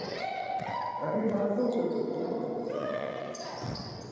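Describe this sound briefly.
Basketball dribbled on a hardwood court during live play, with players' and coaches' voices calling out across a large gym.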